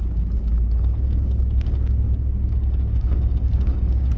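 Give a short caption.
Off-road vehicle driving over a rough dirt track, heard from inside the cab: a steady low rumble of engine and tyres, with scattered small knocks and rattles from the bumps.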